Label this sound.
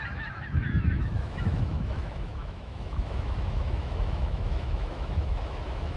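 geese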